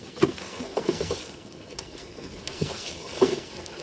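A large speared ray thrashing at the surface beside a wooden boat, churning and splashing the water, with several sharp splashes or knocks, the loudest about three and a half seconds in.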